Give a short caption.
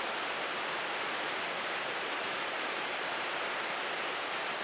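Shallow river rapids rushing over rocks: a steady, unbroken rush of whitewater.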